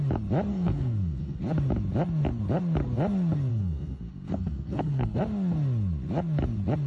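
2018 BMW S1000RR's inline-four engine through an SC Project exhaust, free-revved in quick repeated throttle blips. Each rev drops back in pitch with pops and crackles on the overrun.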